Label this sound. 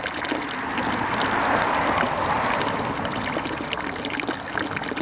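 water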